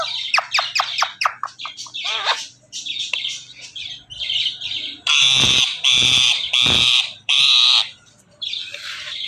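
Rose-ringed parakeets calling: quick chirps rising and falling in pitch, then four loud harsh squawks in a row about four and a half to seven and a half seconds in, and one softer call near the end.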